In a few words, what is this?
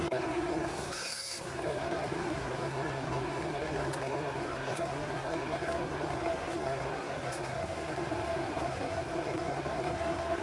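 machinery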